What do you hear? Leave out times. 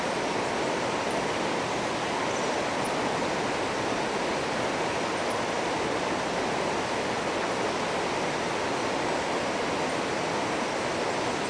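River rapids rushing over rocks: a steady, unbroken rush of white water.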